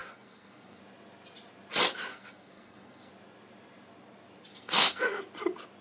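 A man's sharp, noisy breaths between prayers: one near the start, one about one and a half seconds in and one about four and a half seconds in, the last followed by a few short catches of voice.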